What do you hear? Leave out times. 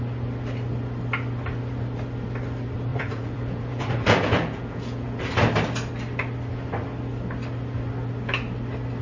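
Plastic shopping bag rustling as laundry bottles and containers are lifted out and set down on a washer lid and shelf.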